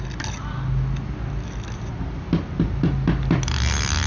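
Ryobi spinning fishing reel being worked by hand: a run of about five sharp clicks around two and a half to three and a half seconds in, then the handle is cranked and the rotor and gears whir steadily.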